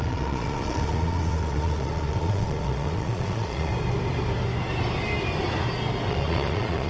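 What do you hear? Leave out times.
Diesel freight locomotive's air horn sounding a long blast, a short one and another long blast over the low rumble of its engines as it approaches. After the horn the train rolls past with steady wheel-on-rail noise.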